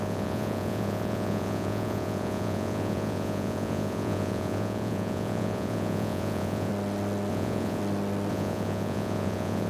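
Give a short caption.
Titan Tornado II light aircraft's engine and propeller droning steadily in level flight, heard from inside the cockpit.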